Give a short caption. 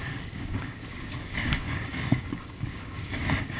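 Stand-up paddleboard paddle dipping and pulling through choppy salt water.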